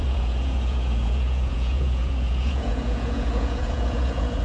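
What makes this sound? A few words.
truck engine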